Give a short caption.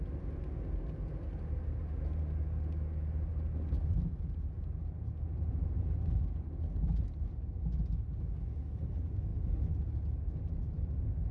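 A car driving along a road: steady low rumble of engine and tyre noise.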